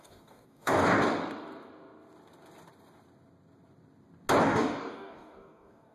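Two shots from a Glock 17 9mm pistol, about three and a half seconds apart. Each is a sharp crack followed by a long echo that fades over a second or more off the walls of the enclosed indoor range.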